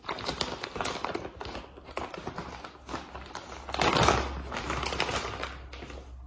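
A plastic bag of sorghum meal crinkling and rustling as it is handled and turned over, with irregular crackles that are loudest about four seconds in.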